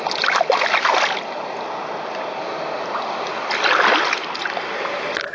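Hands splashing in shallow river water while releasing a grayling, in two bursts, about half a second in and again around four seconds, over the steady rush of the stream. A sharp click comes just before the end.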